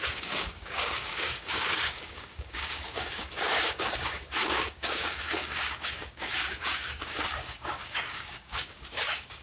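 Thin plastic bag crinkling and rustling in the hands as it is wrapped tightly around a small item, in short irregular rustles.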